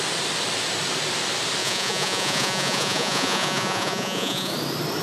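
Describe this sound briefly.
Multi-engine unlimited-class pulling tractor running at full power down the track.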